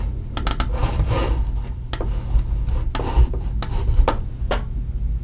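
Computer mouse being clicked and moved on the desk: faint, irregular clicks about every half second, with light rubbing.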